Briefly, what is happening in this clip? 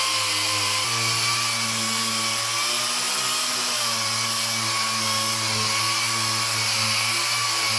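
Air-powered dual-action (DA) sander running steadily on a flat 20-gauge steel sheet with 120-grit paper, scuffing the metal and taking off light surface rust. It makes a loud, even whirring hiss with a faint steady whistle.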